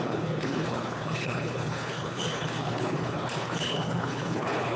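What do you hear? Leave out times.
Table tennis balls clicking off bats and tables at several practice tables in a large hall, an irregular scatter of sharp clicks and short pings over a steady low hum.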